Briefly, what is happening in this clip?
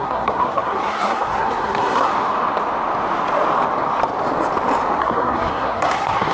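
Ice hockey play heard from a skating referee's helmet: a steady rush of skate and rink noise, broken by scattered sharp clacks of sticks and puck.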